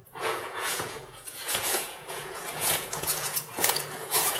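Rustling of a nylon fishing bag being handled, with scattered small clicks and scrapes as its main zippered compartment is opened.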